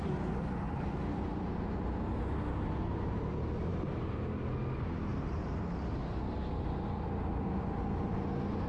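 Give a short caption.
Go-kart running at racing speed, heard from on board: a loud, steady motor note whose pitch drifts up and down with speed through the lap.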